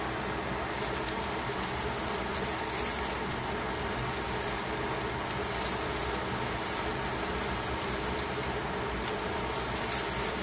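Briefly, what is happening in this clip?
Fish fillets sizzling on aluminium foil in a hot frying pan: a steady crackling hiss with small pops, over a constant low hum.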